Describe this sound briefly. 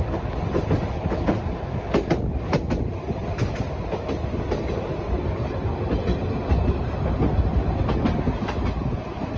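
Vintage narrow-gauge Sóller railway train running along the track.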